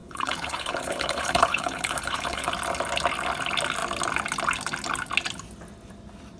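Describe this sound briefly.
Hot water pouring from a stainless steel saucepan into a kitchen sink as boiled ramen noodles are drained.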